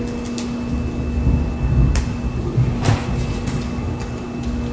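Scattered light clicks and ticks of small metal fasteners being handled between the fingers, over a steady faint hum.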